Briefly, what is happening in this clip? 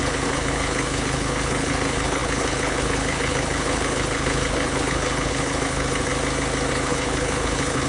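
Peugeot-Citroën 1.6 HDi common-rail diesel engine idling steadily, running on fuel drawn from a bottle through its fuel line during an injection-system cleaning.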